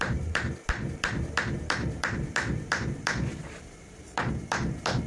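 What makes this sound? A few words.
mallet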